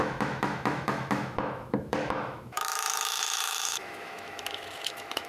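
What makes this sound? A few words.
hammer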